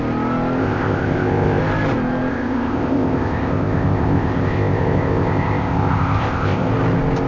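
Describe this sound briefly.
Mercedes-AMG GT4's twin-turbo V8 heard from inside the cockpit, accelerating up through the gears.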